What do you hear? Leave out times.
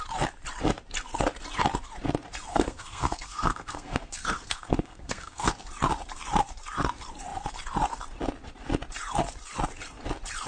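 Ice being bitten and chewed close to the microphone: quick, irregular crunches of hard ice.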